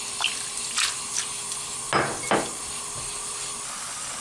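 Glass mixing bowl clinking and knocking against a pan as soaked dried sweet potato stems are tipped in: a few light clinks, then two louder knocks with a short ring about two seconds in.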